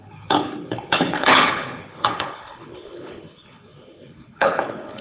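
Stainless steel pot and plates clinking and knocking against each other and the table as they are handled: a few sharp knocks with short ringing in the first two and a half seconds, the loudest about one and a half seconds in, and one more near the end.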